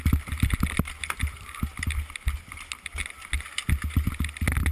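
Irregular thumping of ski-boot footsteps tramping up through snow, jolting a body-worn GoPro, several knocks a second.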